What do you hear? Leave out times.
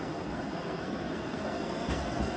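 Streetcars running past on their rails in city traffic: first a CLRV streetcar.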